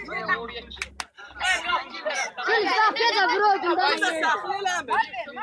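Several young men's voices talking and calling out over one another, with a few short clicks about a second in.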